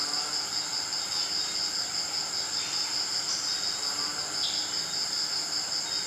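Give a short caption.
Insect trilling, cricket-like.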